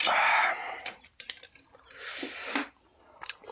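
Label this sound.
breathing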